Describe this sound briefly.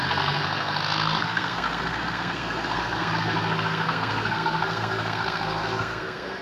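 Backhoe loader's diesel engine running and revving up and down in spells as it works, with a reversing alarm beeping in short runs several times.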